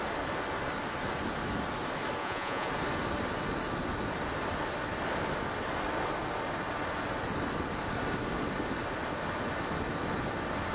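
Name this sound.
model airplane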